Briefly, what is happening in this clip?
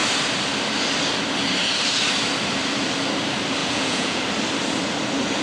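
C61 20 steam locomotive venting steam.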